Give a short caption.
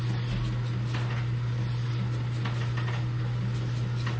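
Epson ColorWorks C6500 label printer and an automatic label rewinder running as labels print and wind onto the roll: light ticking over a steady tone.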